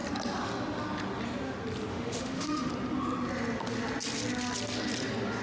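Indistinct chatter of people talking in the room, with a couple of sharp clicks and a brief rustling noise about four and a half seconds in.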